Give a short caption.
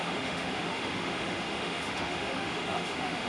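Cabin noise of a Boeing 737-800 taxiing at low thrust, heard from inside the cabin at a window seat: its CFM56-7B turbofans run at a steady idle with an even rushing noise and a steady low hum, with no spool-up.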